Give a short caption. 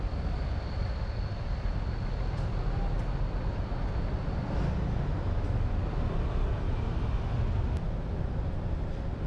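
Steady low engine rumble on a ferry's vehicle deck.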